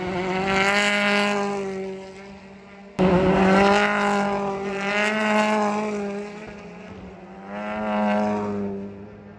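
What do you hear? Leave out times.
Turbocharged BTCC touring cars passing one after another through a chicane. Each engine note swells and fades, its pitch falling and rising as the car brakes, changes gear and accelerates away.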